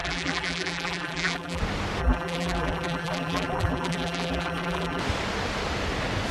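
Water splashing steadily down a small artificial rock waterfall, then, after a cut about one and a half seconds in, a steady rushing noise broken by irregular low rumbles of wind on the microphone.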